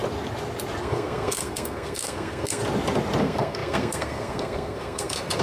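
Screwdriver turning a screw out of a microwave's housing: scattered small clicks and scrapes, with a cluster of sharper ticks around the middle and another near the end.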